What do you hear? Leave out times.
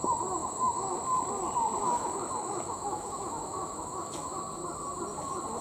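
Titi monkeys, taken for dusky titis, giving their loud territorial call.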